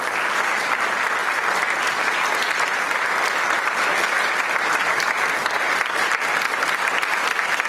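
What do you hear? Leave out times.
Audience applauding.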